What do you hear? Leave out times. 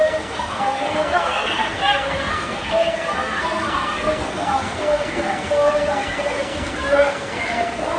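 Several spectators' voices shouting and calling over one another, over the steady splashing of freestyle swimmers racing through the water.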